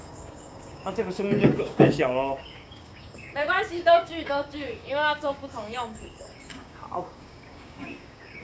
體驗廚房, 埔里鎮桃米里 - Saw Bamboo
Saw Bamboo
Zoom H2n MS+XY
Nantou County, Puli Township, 桃米巷71號, 18 May 2016, 10:01